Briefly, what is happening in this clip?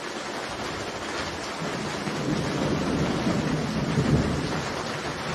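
Heavy thunderstorm.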